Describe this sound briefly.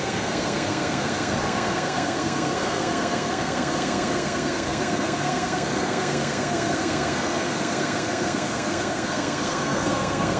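Hot-snack vending machine running as it heats an order of fried rice.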